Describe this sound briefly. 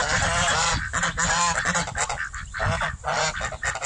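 A flock of domestic geese honking over one another almost without a break, with short pauses now and then.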